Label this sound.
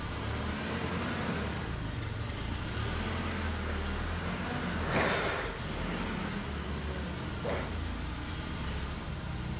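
vehicle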